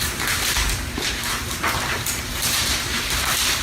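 Pages of a Bible being leafed through by hand: a series of faint, soft paper rustles.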